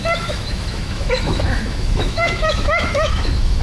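A dog gives short, high-pitched barks in quick bursts: two near the start, one a little after a second, then a run of about five toward the end.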